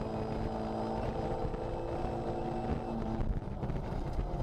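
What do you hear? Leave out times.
Škoda 130 LR rally car's rear-mounted four-cylinder engine pulling hard, heard from inside the cabin. The pitch climbs, drops back with each gear change and climbs again, over heavy road and tyre rumble.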